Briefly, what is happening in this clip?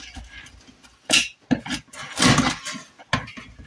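Glued-on doors being pried off a small wooden model stove by hand: a series of about eight short scrapes and knocks, with a couple of them a little longer.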